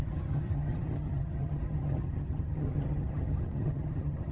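In-cabin driving noise of a BAW Pony S electric city car under way: a steady low road-and-tyre rumble with a faint steady whine from the electric drive motor, and no engine sound.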